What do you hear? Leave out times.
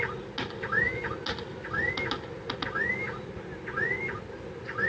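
Distant fireworks popping in scattered sharp cracks.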